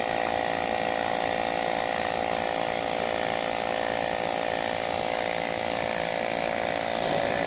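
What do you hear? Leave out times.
AC TIG welding arc on an aluminum pipe, making a steady, even electric buzz.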